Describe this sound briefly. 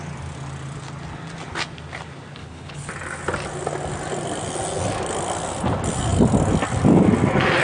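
A BMX bike rides and lands on concrete.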